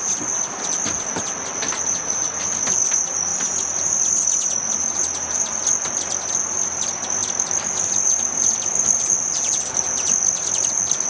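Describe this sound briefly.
Many hummingbirds buzzing around feeders: a steady, high-pitched trill of wings, dotted with many short chips, over a lower whirring hum.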